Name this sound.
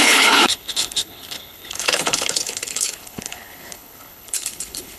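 mixer grinder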